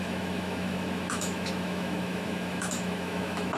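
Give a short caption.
A computer mouse button clicking a few separate times while package checkboxes are ticked off in an installer.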